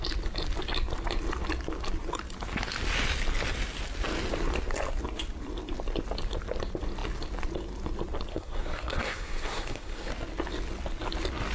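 Close-miked biting and chewing of a soft crepe towel roll with runny custard filling: sticky, wet mouth sounds with many small irregular clicks.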